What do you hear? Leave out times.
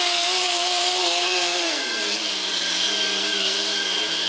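A John Deere tractor engine running steadily under load.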